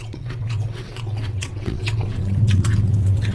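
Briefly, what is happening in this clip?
Close-miked eating of rice and mutton curry by hand: wet squelching of fingers through gravy-soaked rice and loud chewing and lip smacking, with many short wet clicks.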